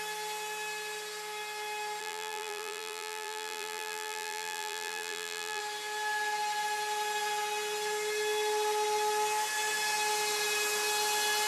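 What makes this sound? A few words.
CNC router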